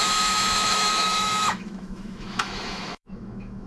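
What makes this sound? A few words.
electric screwdriver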